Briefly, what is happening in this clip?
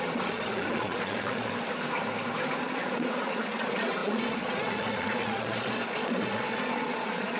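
Steady low hum in a small room, broken by several short, sharp knocks and taps as the copper pipes around a water heater are handled.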